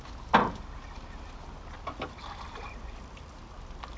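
Steady low rumble of wind and water around a small outrigger boat, with one sudden thump about half a second in.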